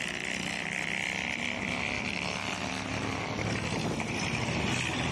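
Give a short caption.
Several vintage pre-war vehicle engines running loudly together, their pitch rising and falling throughout as they rev.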